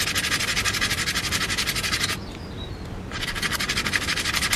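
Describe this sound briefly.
White tailor's chalk scraped back and forth across rows of razor blades set in wood in a homemade chalk-sharpening box, a fast, even rasp as the blades pare the chalk to a fine edge.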